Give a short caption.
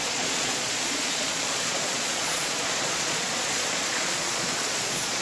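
Steady, even rushing hiss of water that does not change.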